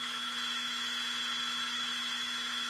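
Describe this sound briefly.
A steady machine whine: several fixed tones over an even hiss, unchanging throughout.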